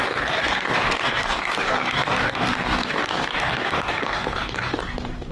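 Audience applauding, thinning out near the end.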